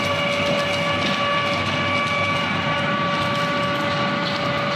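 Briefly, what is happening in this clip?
Double-shaft wood shredder running loaded, its shafts chewing through leafy green branches: a steady mechanical din with a constant whine over crunching and clattering.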